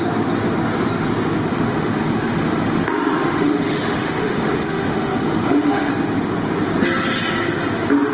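Steady low rumbling background noise, even and unbroken except for two brief sharp breaks, one about two and a half seconds in and one near the end.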